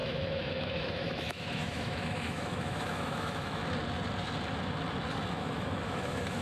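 Heavy storm rain and wind as a loud, steady rush over the low rumble of a ship's running machinery, with a faint steady hum.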